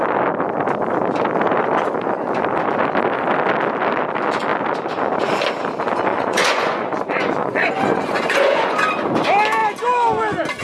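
Bull shifting in a steel bucking chute, the metal rails rattling, with a sharp clang about six seconds in. Near the end, loud whooping and shouting break out as the bull is let out bucking.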